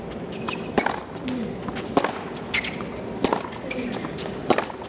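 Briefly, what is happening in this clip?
Tennis rally on a hard court.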